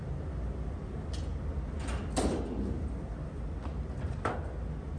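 Caster wheels of a rotisserie cart carrying a truck cab rolling over a steel grate floor: a steady low rumble with a few sharp clunks, the loudest about two and a half seconds in.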